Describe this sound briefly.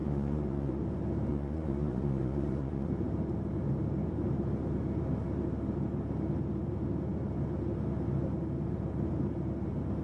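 Mitsubishi Fuso PA-MK25FJ diesel city bus heard from inside while under way: steady engine hum and road noise with no marked changes.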